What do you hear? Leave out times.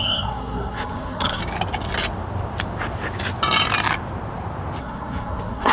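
Steel brick trowel working mortar on a brick wall: a series of short knocks and scrapes.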